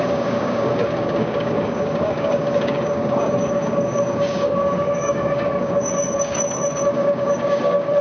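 Vintage Porto tram running along its track, heard from inside its wooden cab: a steady whine from the motor and gears over the rumble of the wheels. A faint high squeal comes and goes, and there are a few sharp clicks in the second half.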